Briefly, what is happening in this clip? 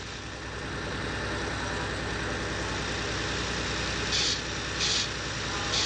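A vehicle's engine running steadily under way, low-pitched with rapid even pulsing, with six short bursts of higher hiss over it.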